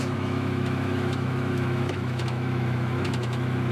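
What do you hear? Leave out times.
Side-by-side UTV engine running steadily at low speed, heard from inside the cab, with scattered small clicks and rattles.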